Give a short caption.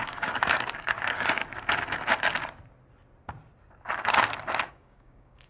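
Clamps and wooden parts knocking and clicking as they are handled.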